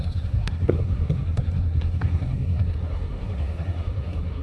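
Steady low rumble of wind buffeting the microphone, with a few light clicks and a knock in the first two seconds, the knock loudest about a second in.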